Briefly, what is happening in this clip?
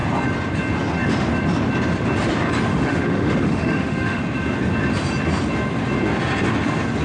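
Freight train of boxcars rolling past, a steady rumble with wheels clacking over the rail joints.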